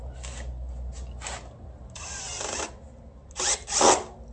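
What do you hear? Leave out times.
Cordless drill-driver with a nut-driver bit tightening a hose clamp screw on a coolant hose, run in short bursts.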